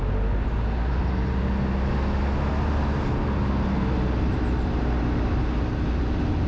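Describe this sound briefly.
Car driving along a road: engine and tyre noise, with the engine note rising and falling as the speed changes.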